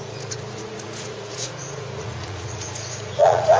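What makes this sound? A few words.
dog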